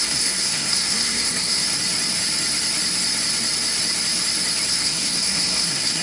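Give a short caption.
Chinese mini lathe taking an interrupted cut in hard tool steel with a DCMT 070204 blue nano carbide insert: a steady, high-pitched cutting noise over the hum of the lathe's motor and gearing.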